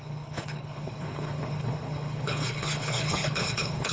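Wire whisk stirring a thickening cream sauce in a metal saucepan, its wires clicking and scraping against the pan; faint for the first half, then a quick run of strokes from about halfway in, loudest near the end. A low steady hum runs underneath.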